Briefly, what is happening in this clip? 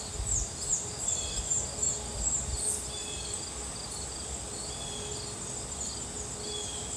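Summer insects buzzing in a steady high drone.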